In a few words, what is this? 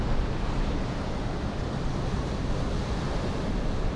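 surf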